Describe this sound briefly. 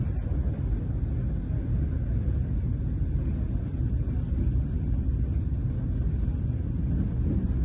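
Steady low rumble of a train running at speed, heard from inside the passenger car.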